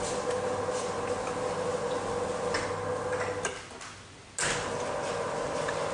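Electric motors of motorized roller blinds running with a steady hum and faint ticking as the blinds travel. The hum cuts out just before three and a half seconds in, and a sharp click brings it back less than a second later.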